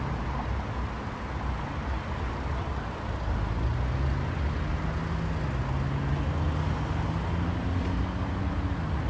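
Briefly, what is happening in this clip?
City road traffic.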